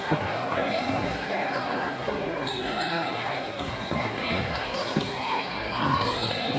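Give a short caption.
Basketball game sound in a gymnasium: a ball dribbled on the hardwood court with repeated bounces, under continuous chatter and calls from the crowd and players, echoing in the hall.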